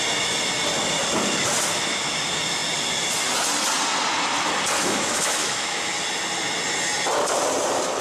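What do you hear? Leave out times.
Roll forming machine running: a steady mechanical running noise from its roller stands and drive, with several steady whining tones and occasional sharp clicks and knocks as the steel strip feeds through the rollers.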